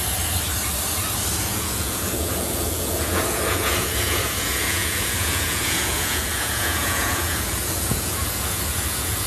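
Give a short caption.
High-pressure steam jet from an Optima CMF diesel steamer's wand hissing steadily as it blasts an air-conditioner condenser coil, with a low steady hum underneath.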